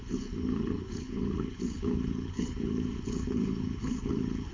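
Domestic cat purring close by, a continuous low rumble that swells and eases with each breath, about one breath cycle every three-quarters of a second. The purr comes from a mother cat with her newborn kittens nursing.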